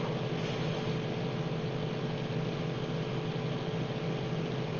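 Steady background hiss with a constant low hum and a faint steady tone underneath, unchanging throughout: room tone from the recording microphone.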